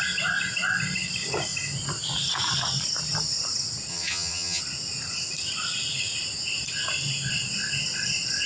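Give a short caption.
Evening pond-side ambience: a steady high drone of insects.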